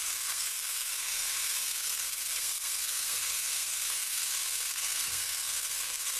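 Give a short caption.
Chicken, cauliflower and cabbage frying in oil in a pan: a steady sizzle.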